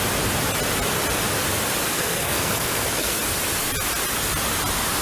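Steady rushing noise of deep floodwater churned up as a car drives through it.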